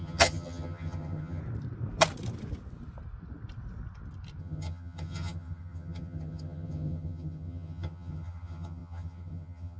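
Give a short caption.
Firewood being chopped into kindling by hand.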